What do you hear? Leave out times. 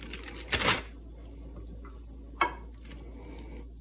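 Raw chicken drumsticks being packed into a plastic zipper bag: a handful of short crinkles of the plastic and soft knocks.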